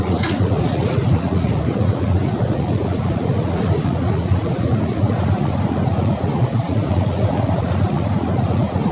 Křižovnické nám., Praha-Staré Město, Česko - Silence in hard time in Prague.
Quiet Prague in hard time, the time with the coronavirus. Person and Prague. Nobody will hear the same silent in one of the most busy place in Prague in future.